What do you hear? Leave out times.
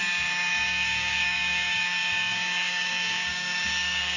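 DeWalt cordless drill motor running continuously with the trigger held, a steady whine in a test run after reassembly.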